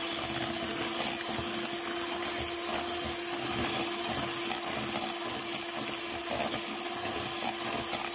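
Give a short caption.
Electric hand mixer running steadily at one even pitch, its beaters whipping eggs and sugar in a plastic bowl.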